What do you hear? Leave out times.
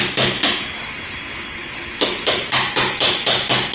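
Small adjustable wrench tapping the edge of a large 3D print on a printer's build plate to knock it loose.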